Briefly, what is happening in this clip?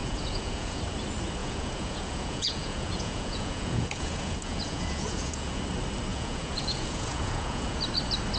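Steady rumble of road traffic.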